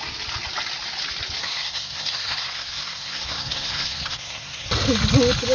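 Water pouring and splashing, a steady hiss. A man's voice starts near the end.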